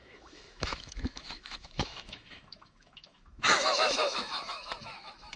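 A few dull knocks, then a man bursts into loud laughter about three and a half seconds in, laughing for a couple of seconds.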